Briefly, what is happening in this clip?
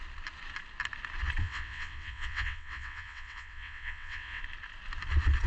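Mountain bike running fast down a dirt and gravel forest singletrack: a continuous hiss of knobbly tyres over loose stones and dirt, dense with clattering rattles from the bike over rough ground, and heavy low thumps several times.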